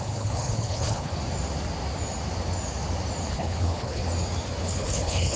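Outdoor street ambience while walking: a steady low rumble with a few faint, short, high chirps and a couple of light clicks.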